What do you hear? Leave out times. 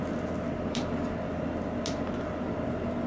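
Fingers picking and peeling at the glued flap of a thin cardboard retail package, stuck down with a lot of adhesive: quiet rustling of the card with a handful of sharp little clicks.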